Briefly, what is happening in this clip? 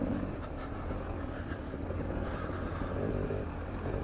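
Beta 300 RR two-stroke dirt bike engine running at low revs over rocky ground, the revs rising and falling with constant short throttle changes.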